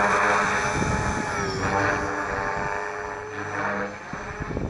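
Align T-Rex 450 Pro electric RC helicopter flying close past: the whine of its motor and drive with the whirr of the rotor blades, the pitch shifting with the flying. It is loud at first and fades as the helicopter climbs away.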